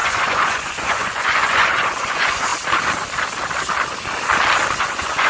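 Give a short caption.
Steam-hauled train running along the line, heard from an open carriage window: a steady hiss of rushing air and rolling wheels with irregular rattles.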